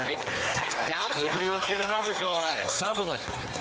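Arena sound of a basketball game: a basketball bouncing on the hardwood court several times, over a steady mix of player and crowd voices.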